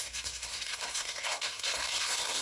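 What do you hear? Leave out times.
Small paper sachet of baking powder crinkling in the hands as it is emptied and shaken out over a bowl of flour.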